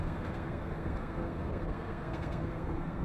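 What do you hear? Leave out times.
Bus engine running steadily as the bus drives, heard from a seat at the side window.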